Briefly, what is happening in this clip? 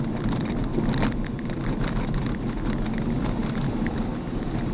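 Steady low rumble of vehicle and road noise.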